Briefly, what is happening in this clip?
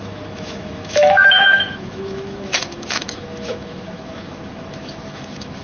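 Plastic 3x3 Rubik's cube being turned by hand: sharp, irregular clicks and clacks as its layers snap round, a few of them loud.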